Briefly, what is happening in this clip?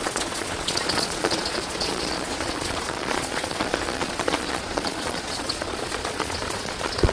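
Steady rain falling on a wet concrete lane and walls: an even hiss dotted with the ticks of many single drops.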